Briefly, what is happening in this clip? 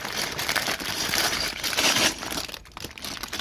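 Rustling and crinkling handling noise.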